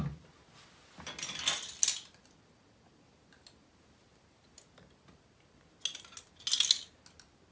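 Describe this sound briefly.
Plastic clicks and clatter from handling a detergent bottle and a ring of plastic measuring spoons.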